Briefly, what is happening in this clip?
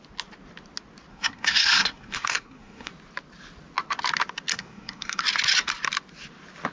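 Handling noise close to the microphone: a scatter of sharp clicks and taps.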